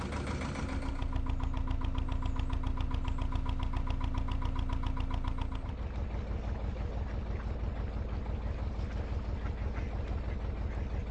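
Narrowboat's diesel engine running steadily with a fast, even beat. About six seconds in the sound changes to a smoother, steady low engine drone.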